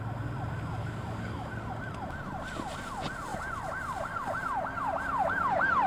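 Police car siren in a fast yelp. Each cycle falls in pitch, about three cycles a second, and it grows louder toward the end.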